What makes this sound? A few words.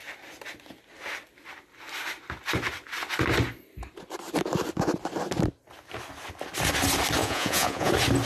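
packing bag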